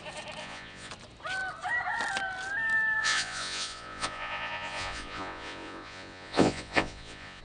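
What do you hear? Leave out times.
Rooster crowing.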